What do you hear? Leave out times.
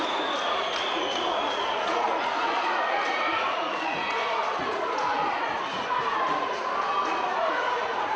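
Fight crowd cheering and shouting, many voices overlapping in a steady din.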